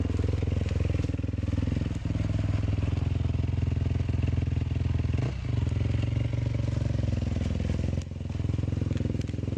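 Off-road enduro motorcycle engine running steadily as the bike is ridden over rough ground. The revs dip briefly and pick up again about two, five and a half, and eight seconds in.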